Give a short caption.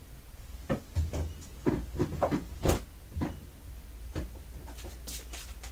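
A few short, soft knocks and clicks of small objects being handled, over a low steady hum.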